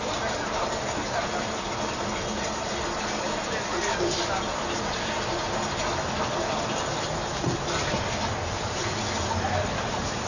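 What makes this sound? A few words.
human voice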